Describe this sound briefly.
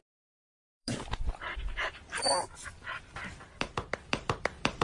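A dreaming dog making a run of short huffs and muffled woofs in its sleep.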